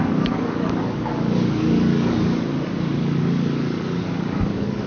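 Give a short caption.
A low, steady engine hum.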